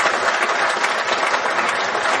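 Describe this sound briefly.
Large audience applauding in a lecture hall.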